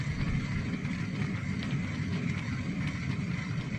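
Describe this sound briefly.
Hand-cranked ice auger boring a fishing hole through lake ice.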